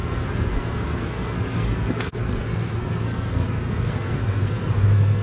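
Steady low hum with a faint whooshing haze: an electric floor fan running in the garage.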